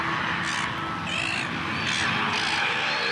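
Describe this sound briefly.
Silver gulls calling in a breeding colony: many short, repeated calls overlapping over a steady background din.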